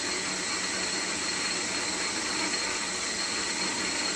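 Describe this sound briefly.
Small metal lathe running steadily, with a hum and a high whine, while a 7/16-inch reamer is fed into a spinning brass bearing bush.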